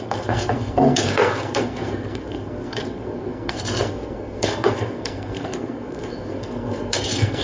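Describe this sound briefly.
Metal ladle stirring a wet rice, dal and vegetable mixture in a pressure cooker pan, with irregular clinks and knocks against the metal.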